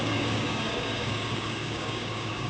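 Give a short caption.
Old dairy machinery running steadily, a constant mechanical whir and hum with steady high-pitched tones, with voices in the background.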